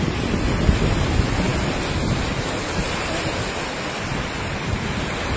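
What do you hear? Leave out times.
Floodwater rushing down a swollen stream after heavy rain: a steady churning wash of muddy water.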